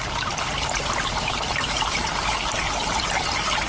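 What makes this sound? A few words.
water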